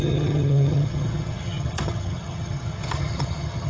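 Computer mouse clicks: three sharp clicks about two seconds and three seconds in, over a steady low hum.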